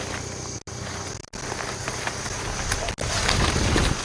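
Steady high-pitched drone of insects, typical of crickets, with a few faint rustles and steps in grass near the end.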